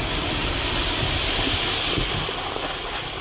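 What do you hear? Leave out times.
Jeep Wrangler driving through a muddy puddle, its tyres splashing and spraying water.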